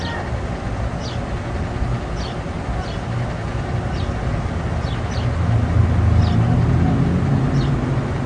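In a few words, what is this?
truck engine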